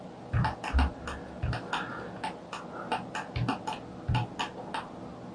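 Computer mouse clicks and scroll-wheel ticks while navigating a 3D viewport: an irregular run of faint, sharp clicks, a few with a soft thump, stopping about five seconds in.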